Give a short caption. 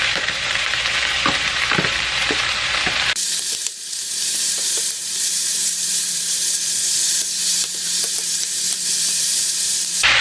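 Sliced onion, green onion and pork belly sizzling in hot oil in a frying pan, with light taps and scrapes of a wooden spatula stirring.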